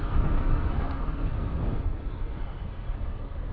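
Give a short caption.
Busy town road traffic heard from a moving motorcycle.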